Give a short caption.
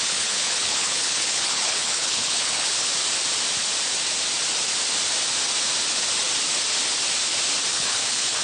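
Steady rush of a mountain waterfall and its stream, an even hiss of falling water with no breaks.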